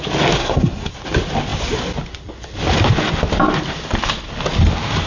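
Dense packing foam rubbing and scraping against a small 3D printer and the cardboard box as the printer is worked free by hand, in a run of irregular scrapes and soft knocks.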